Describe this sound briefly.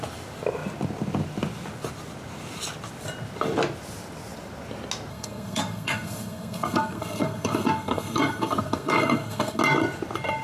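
Clicks and metallic clinks of a stainless steel vacuum food jar and its screw lid being handled and unscrewed.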